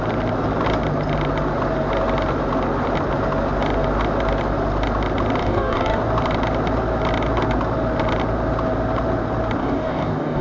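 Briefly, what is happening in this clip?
Jeep Wrangler engine running under load up a steep dirt hill climb, heard loud from inside the cab, its pitch shifting in steps, with frequent knocks and rattles from the rough, rocky track.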